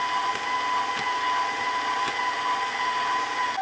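Bowl-lift stand mixer running steadily with a high motor whine as its beater works stiff graham cracker dough. Near the end its pitch steps down as the speed is turned down.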